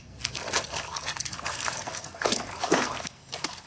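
Water splashing and sloshing as a muddy plastic toy saw is rubbed clean by hand in a tub of water, starting about half a second in, with a few louder gurgles after the middle.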